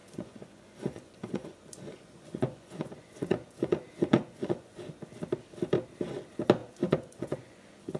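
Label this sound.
spatula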